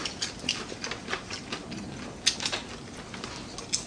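Close-miked eating sounds: irregular crunches, clicks and lip smacks of people chewing and picking at food with their hands.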